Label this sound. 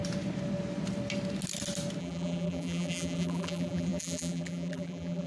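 wire stripper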